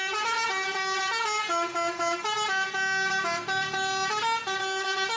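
Multi-tone bus horn playing a tune of short stepped notes, sounding continuously.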